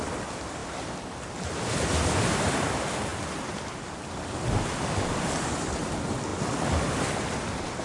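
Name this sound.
ocean waves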